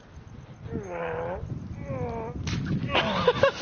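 A man making two drawn-out retching groans, then a single sharp smack, and then voices begin.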